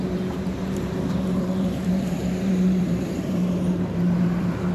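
A vehicle engine running steadily, a low even hum, over the noise of road traffic.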